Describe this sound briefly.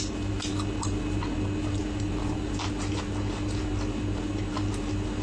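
Close-miked chewing and biting of a soft flatbread wrap filled with shredded potato.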